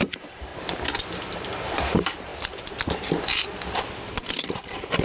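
Scattered taps, scrapes and short rustles of a cardboard box being handled and turned over on a table.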